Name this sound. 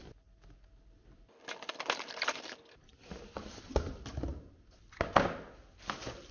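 plastic packaging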